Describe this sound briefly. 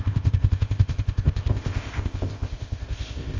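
Suzuki Vinson 500 ATV's single-cylinder four-stroke engine idling with a steady, rapid beat, with a few knocks of handling over it.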